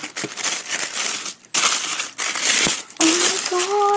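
White tissue paper crinkling and rustling as it is pulled back inside a cardboard box, in loud bursts with a couple of short breaks. Near the end a girl's voice starts a drawn-out exclamation.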